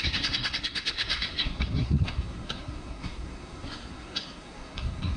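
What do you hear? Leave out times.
A flock of helmeted guineafowl calling: a dense, rapid, harsh chattering of repeated squawks.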